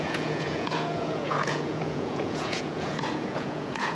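Pickleball rally: a few sharp pops of paddles striking the hollow plastic ball, spaced unevenly a second or so apart.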